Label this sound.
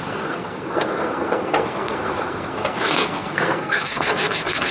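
rubbing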